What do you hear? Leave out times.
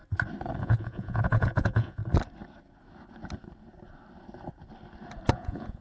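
Uneven rumbling of wind buffeting a handheld camera's microphone, broken by sharp knocks and scrapes from handling.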